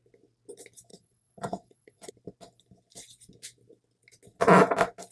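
A sheet of paper being folded and pressed into creases by hand: faint crinkles and rustles, with a louder rustle about four and a half seconds in.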